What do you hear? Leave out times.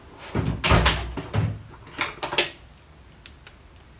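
Scattered knocks and clatters of things being handled and set down on a workbench.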